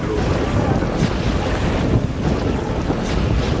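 Wind blowing on the microphone as a steady low rumble, over small sea waves lapping at the shore.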